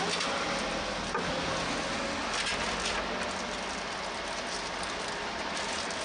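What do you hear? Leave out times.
Steady background hiss with a few light knocks and clicks as sliced sundae is scooped off a wooden cutting board into a styrofoam takeout box.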